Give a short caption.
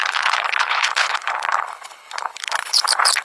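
Irregular crunching and rustling: footsteps on snow-covered ground and nylon tarp fabric being handled as the tarp is brought down over the tent.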